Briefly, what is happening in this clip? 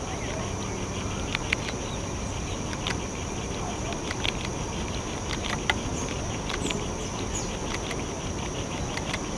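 Steady high-pitched drone of insects in the pondside vegetation, with scattered sharp clicks over a low rumble.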